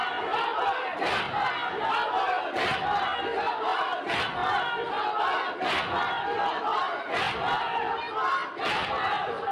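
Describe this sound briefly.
A crowd of men chanting and shouting loudly together over a steady rhythm of sharp hand slaps on chests: Shia mourners performing matam.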